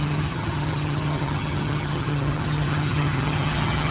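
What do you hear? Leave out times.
Steady outdoor background.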